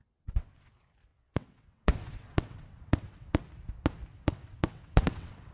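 Daytime fireworks: aerial shells bursting overhead with sharp bangs, two single reports and then a regular run of about two bangs a second, with a low rumble and crackle between them.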